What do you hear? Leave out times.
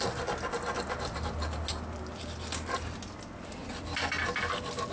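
Knife cutting through a large barracuda's flesh and backbone.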